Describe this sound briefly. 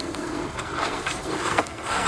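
Cord being wrapped and pulled tight around three bark-covered wooden poles to lash them together: scratchy rubbing of cord on bark, with many small clicks and knocks as the poles shift against each other.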